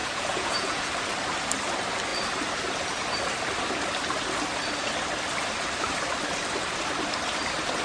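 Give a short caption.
Shallow stream running over rocks: a steady rush of water.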